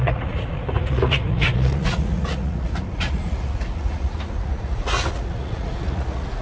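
Scattered light clicks and taps from handling and steps as the camera moves through a small trailer interior, over a low rumble and a faint hum that rises slightly in pitch about one and a half seconds in.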